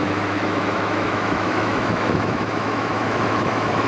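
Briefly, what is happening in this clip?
Car engine and road noise while driving.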